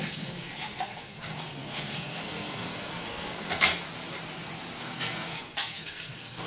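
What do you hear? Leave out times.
Kitchen tap running into a sink while metal dishes and utensils are handled and clink together.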